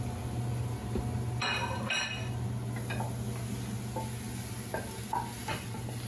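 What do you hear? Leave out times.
A wooden spoon knocking and scraping in a frying pan of scrambled eggs and vegetables, with sharp clatters as the pan is handled and faint sizzling.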